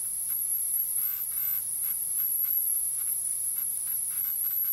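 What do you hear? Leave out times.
Ultrasonic cleaner running: a steady, piercing high-pitched whine that wavers slightly, over a faint low hum.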